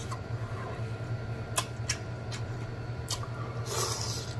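Close-miked eating sounds from a sauced lobster tail: a few faint, sharp mouth clicks and smacks, then a short wet bite-and-slurp about three and a half seconds in, over a steady low hum.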